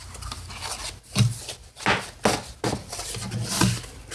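Stiff eco-printed paper pages rustling and sliding as a small stack is handled and leafed through, with irregular crisp rustles and a sharp crackle about one and a half seconds in.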